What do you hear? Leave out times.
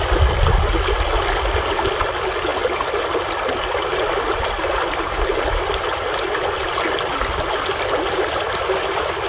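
Shallow, rocky creek flowing steadily, water running over a riffle of stones in an even rush, with occasional low rumbles underneath.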